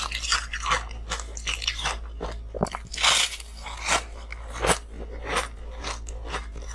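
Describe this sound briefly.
Ice being bitten and chewed up close to a clip-on microphone: a dense, irregular run of crunches and crackles as the frozen slab breaks between the teeth, over a steady low hum.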